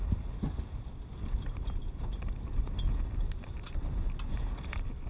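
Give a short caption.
Irregular knocks and taps of a wet rope and float against an aluminium dinghy's side as a crab pot line is hauled in hand over hand, over a low rumble of wind on the microphone.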